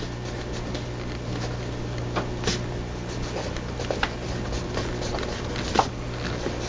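Zebra M402 mechanical pencil with 0.5 mm lead writing on lined notebook paper: irregular light scratches and small ticks as the lead strokes and lifts off the page, over a steady low hum.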